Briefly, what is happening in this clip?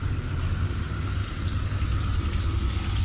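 Whole marinated marble goby (betutu) frying in hot oil in a pan: a steady crackling sizzle, with a low steady hum beneath it.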